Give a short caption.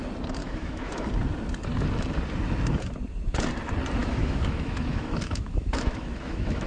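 Polygon Siskiu T7 mountain bike riding a dirt singletrack: steady tyre rumble and rattle over packed dirt, with wind on the microphone and a few brief lulls.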